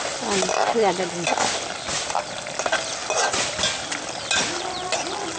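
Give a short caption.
A metal spoon stirring curry in a metal pot, with repeated sharp clinks and scrapes against the pot over a steady sizzle of the cooking.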